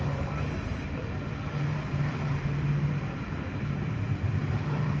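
Taipei Metro Wenhu line rubber-tyred train running, a steady noise with a low hum that dips briefly now and then.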